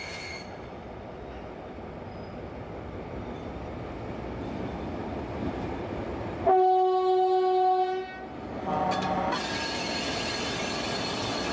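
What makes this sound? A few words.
diesel locomotive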